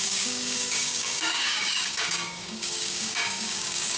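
Pot stickers and hot dogs sizzling on a hot quarter-inch mild-steel griddle plate, with metal tongs scraping and tapping on the steel as the dumplings are turned. The sizzle flares louder about one and a half seconds in.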